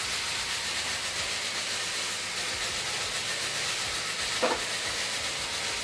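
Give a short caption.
Freshly rebuilt 383 Mopar big-block V8 idling steadily through Flowmaster 40 Series mufflers, heard mostly as an even, hiss-like rush.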